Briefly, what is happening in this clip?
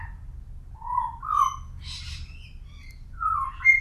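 Juvenile pied butcherbird singing: a long, rambling run of short fluty whistled notes that slide up and down in pitch, given in phrases with brief pauses between them.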